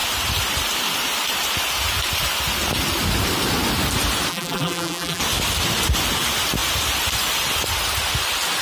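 Heavy summer storm rain pouring steadily, with a few sharp taps scattered through it, the loudest a little past the middle.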